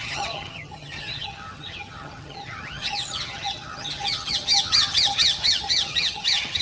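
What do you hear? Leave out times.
Rose-ringed parakeets calling: short high-pitched screeches and chatter throughout.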